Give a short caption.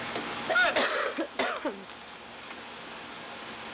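A baby's high-pitched squeals and babbling: a few short rising-and-falling calls.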